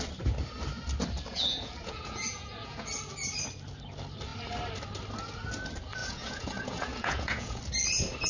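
Footsteps and a dog's paws moving on gravel, with faint high chirps and two sharp clicks about seven seconds in.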